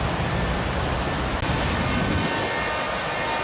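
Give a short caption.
Traffic driving slowly through deep floodwater on a flooded highway: engines and tyres churning through water over a steady rushing hiss. The sound changes abruptly a few times between stretches.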